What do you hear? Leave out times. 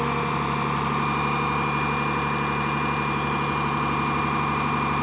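1999 Crane Carrier garbage truck's diesel engine running at raised revs that step up in pitch.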